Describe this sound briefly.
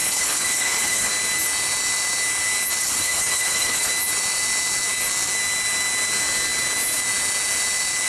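Milling machine spindle running with an end mill cutting a pocket into a metal block: a steady high-pitched whine and hiss.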